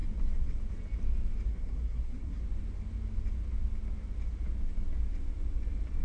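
Off-road vehicle driving uphill on a rough dirt track: a steady deep rumble with a faint engine hum running through it.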